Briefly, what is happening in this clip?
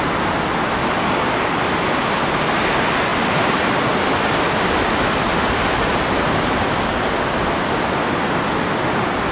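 Steady wash of ocean surf mixed with wind.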